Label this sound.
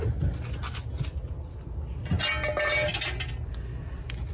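smoker rack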